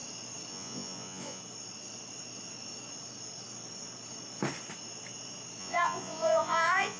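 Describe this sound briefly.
Night insects, crickets among them, chirring steadily in high-pitched bands.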